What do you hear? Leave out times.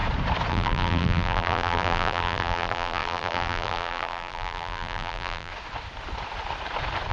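Wind buffeting the microphone while moving across snow: a steady rushing hiss with low rumbling gusts.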